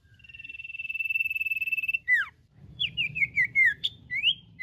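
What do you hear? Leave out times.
Common iora (cipoh) whistling: four long, steady whistled notes, each swelling in loudness and ending in a quick downward slur. Between the third and fourth, a rapid run of about eight short, sharp notes sweeping up and down.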